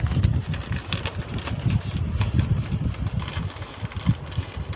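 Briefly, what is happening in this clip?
Wind buffeting the microphone out on open water, a gusty low rumble throughout, with scattered short knocks on the boat.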